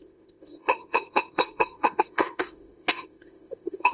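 A metal spoon taps the rim of a stainless-steel mixing bowl to knock out the last of the beaten egg. It makes about nine quick ringing clinks, around five a second, that grow fainter. Near the end there is one louder clatter.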